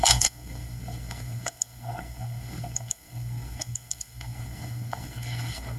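A quick run of sharp clicks from a computer's mouse and keys just under half a second in, then a few faint clicks over near silence.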